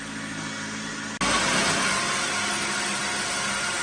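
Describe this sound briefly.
Corded electric drill boring a hole into a wall, running steadily under load.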